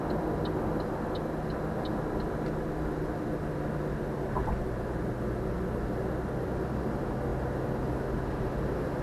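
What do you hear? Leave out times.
Steady road and tyre noise of a car cruising at constant expressway speed, heard from inside the cabin.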